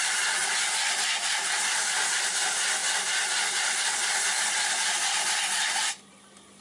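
80-grit sandpaper held against a wooden bowl spinning on a lathe, wet-sanding with water-based sanding sealer: a loud, steady rasping hiss as the sawdust and sealer are worked into a slurry to fill the wood's cracks. The sanding stops suddenly about six seconds in, leaving only the lathe's low hum.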